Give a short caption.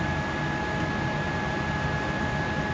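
Steady cabin noise of a Boeing 787-8 taxiing.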